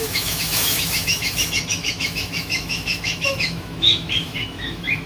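Bird chirping: a quick run of chirps, then slower single falling chirps. A plastic bag rustles at the start.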